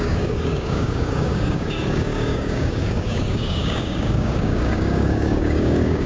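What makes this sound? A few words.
motorcycle engine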